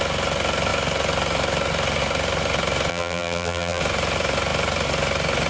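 Isuzu Panther diesel engine idling steadily under the open hood. Its crankcase is no longer pressurised after the PCV valve repair.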